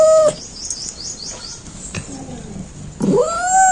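A cat's long drawn-out meow ends about half a second in, and a second long meow begins about three seconds in, rising at its start and then holding steady. Between them come a few faint, quick high chirps.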